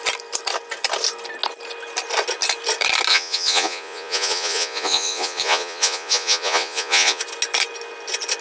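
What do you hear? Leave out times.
Dishes, glasses and cutlery clinking and clattering again and again as they are handled at a kitchen sink, over a steady hum.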